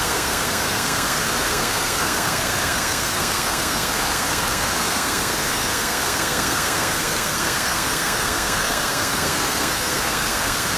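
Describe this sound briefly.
General Electric F110-GE-100 turbofan running on a test stand, a high turbine whine over a loud rush.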